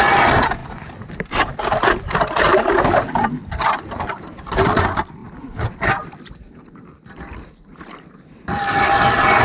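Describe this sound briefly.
Hand ice auger drilling through thin first ice.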